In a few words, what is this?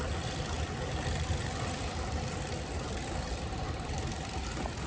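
engine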